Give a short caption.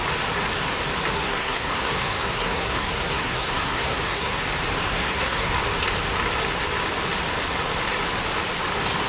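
Steady rain: an even, unbroken hiss of many drops falling.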